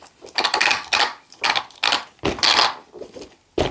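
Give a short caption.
Hard plastic and metal drivetrain parts of a Traxxas Rustler 4X4 VXL RC truck clicking and clattering irregularly as the slipper clutch assembly is worked into place and the car is rolled a little to line it up, with a couple of duller knocks.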